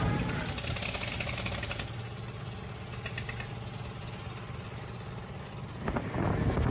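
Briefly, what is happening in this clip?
A man talking over a steady low engine rumble.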